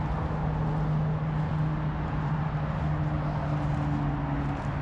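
Steady road traffic noise from vehicles going around the roundabout, with a low engine hum through most of it and a second, higher hum joining about three seconds in.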